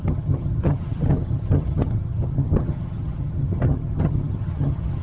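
Wind buffeting the microphone on a moving boat at sea, over the steady low rumble of the boat's engine, with short thuds about every half second.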